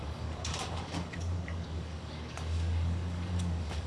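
Microphones being clipped and set onto a wooden podium: several short clicks and knocks over a low rumble that grows louder in the second half.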